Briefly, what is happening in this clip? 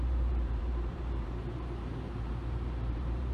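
BART A2 rail car standing at the platform with its doors closed: steady low hum and hiss of its onboard equipment.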